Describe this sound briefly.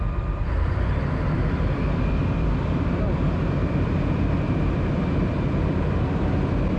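Wirtgen WR 2400 road recycler's twin-turbo 430 hp diesel engine running as the machine drives off.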